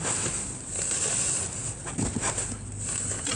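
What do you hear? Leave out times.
Wooden arrows being pulled by hand out of a foam target: short squeaky scrapes and clicks.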